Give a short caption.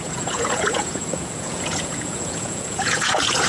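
Hand-digging of wet, waterlogged mud for an earth levee: soft sloshing, squelches and small splashes as mud and water are scooped and dumped.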